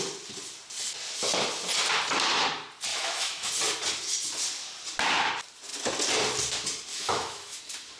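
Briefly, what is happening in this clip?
An old floor being torn out by hand: irregular knocks, cracks and scraping of demolition work.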